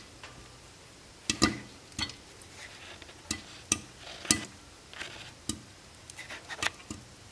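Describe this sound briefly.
Popcorn kernels beginning to pop one at a time inside a lidded cast-iron skillet.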